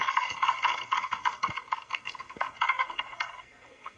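Fast, irregular keyboard typing, several keystrokes a second, heard through a video call's audio; it stops about three and a half seconds in.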